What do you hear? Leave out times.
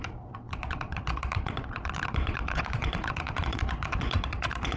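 Fast typing on a Royal Kludge RK H81 mechanical keyboard with linear RK SkyCyan switches: a rapid, continuous run of keystroke clacks, with a few short pauses.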